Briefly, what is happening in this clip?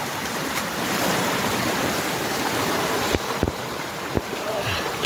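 Steady rushing noise, like running water.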